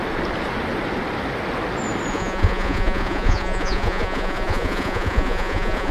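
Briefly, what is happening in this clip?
Ishikari River water flowing where a tributary joins the main stream: a steady, even rush.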